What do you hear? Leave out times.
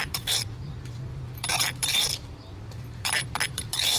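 Metal spoon clinking and scraping against a glass bowl and a stone mortar while ground powder is scooped out.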